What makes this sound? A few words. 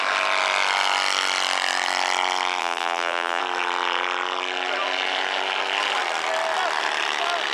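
racing car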